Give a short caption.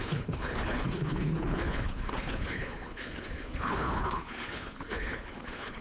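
Pivot Firebird enduro mountain bike descending a dirt trail: tyres rolling over the ground.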